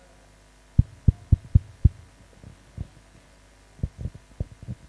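Microphone handling noise: a quick run of five low thumps and knocks as a handheld microphone is picked up and handled, then a second, softer cluster of thumps near the end.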